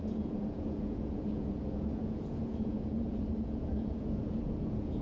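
MTR metro train running in alongside the platform behind the platform screen doors: a loud, steady low rumble with two steady hum tones, one of which drops out near the end.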